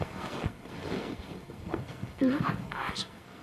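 A boy's breathy whispering and close rustling right at the phone's microphone, with a short hummed "mm" about two seconds in.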